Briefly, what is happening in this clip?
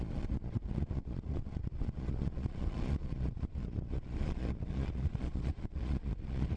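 Steady wind rush buffeting the microphone of a Honda CBR250R riding at cruising speed, with the bike's single-cylinder engine running underneath. There are no gear changes or revving.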